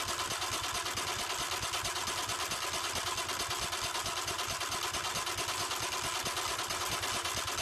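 A VW Polo 1.4 car starter motor fitted to a 1996 Yamaha 20 hp two-stroke outboard, spinning the engine over by its flywheel: a loud, steady whir with an even, fast pulse. Near the end the starter lets go and its whine falls away.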